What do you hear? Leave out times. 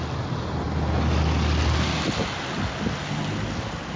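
BR Class 24 diesel locomotive's Sulzer six-cylinder engine running as the locomotive moves slowly along the track.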